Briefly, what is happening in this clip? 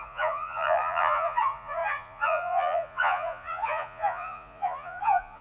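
Pack of beagles baying on a cottontail rabbit's trail. A few scattered bawls come first.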